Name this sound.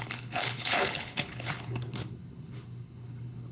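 card pack wrapper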